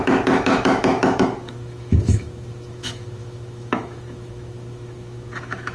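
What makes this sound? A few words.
mallet and chisel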